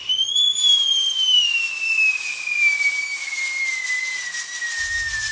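A whistling firework burning on a fireworks castle (castillo): one long high whistle starts about half a second in, rises briefly, then slides slowly and steadily down in pitch.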